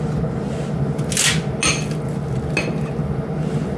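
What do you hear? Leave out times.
Aluminium foil crinkling and crackling as it is folded and crimped over a pile of vegetables into a packet.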